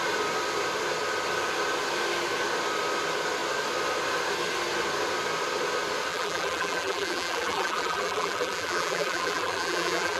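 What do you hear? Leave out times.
Handheld hair dryer running steadily, an even blowing rush with a faint steady whine in it.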